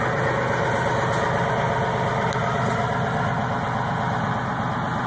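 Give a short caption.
Semi truck's diesel engine idling steadily.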